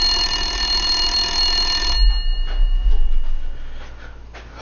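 Corded landline telephone ringing: one ring of about two seconds, with the next ring starting near the end.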